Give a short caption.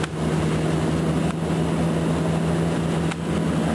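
Motorboat engine running under load while towing.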